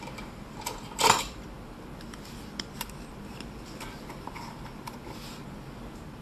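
Two sharp knocks, one at the start and another about a second later, then a few faint ticks over a steady background hiss: small objects and tools being handled on a workbench.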